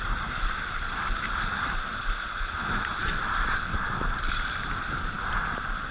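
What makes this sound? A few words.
river rapids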